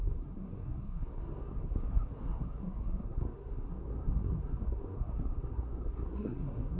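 Steady low road and engine rumble of a moving car, heard inside the cabin. A brief faint high chirp comes near the end.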